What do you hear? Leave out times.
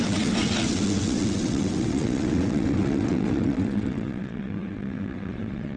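JCB backhoe loader's diesel engine running under load as the backhoe digs a trench, with scattered knocks and scrapes of the bucket on gravel and stones.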